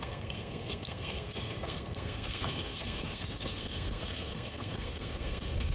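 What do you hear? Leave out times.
Back-and-forth rubbing strokes on a plastic headlight lens, in quick runs of several strokes with steadier rubbing between them.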